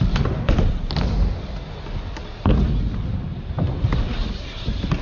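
BMX and scooter wheels rolling over skatepark ramps with a low rumble, broken by several sharp knocks of wheels and landings hitting the ramps, the loudest about two and a half seconds in.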